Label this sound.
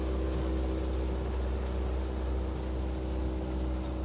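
tractor thresher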